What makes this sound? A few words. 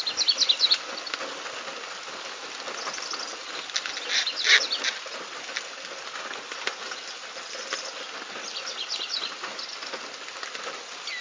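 warbler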